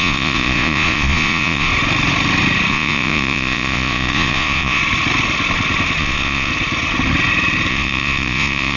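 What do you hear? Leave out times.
SWM 300RS single-cylinder four-stroke trail bike ridden slowly over rough ground, heard close from the handlebars, its engine note rising and falling with the throttle. Chassis clatter runs throughout, with a handful of sharp knocks from bumps.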